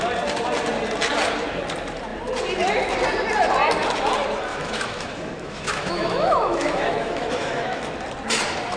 This is the sound of Oxford Roller Derby practicing. The team is nearly all-female and I have been interviewing comrades within it about their relationship to sportswear and the fashions associated with this sport for my project, Fabric of Oxford. It is a fantastically violent contact sport and I was really interested to hear how much attraction this holds for women in particular.
Oxfordshire, UK